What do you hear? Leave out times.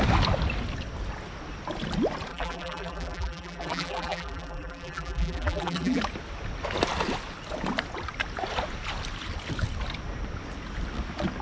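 Water splashing and lapping around a boat.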